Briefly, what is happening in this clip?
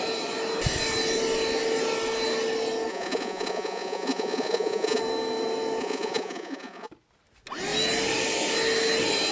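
Ryobi cordless vacuums running.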